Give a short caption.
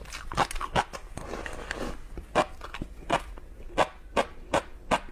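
Close-miked chewing of black fish roe.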